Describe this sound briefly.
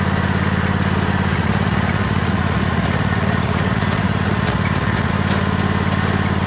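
Tractor engine running steadily as the tractor drives along.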